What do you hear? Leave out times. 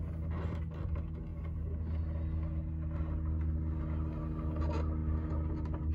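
A steady low mechanical hum with several held tones, with faint scrapes and light taps over it as the wooden board holding the bag is turned.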